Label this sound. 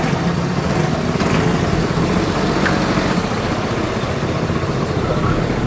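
street traffic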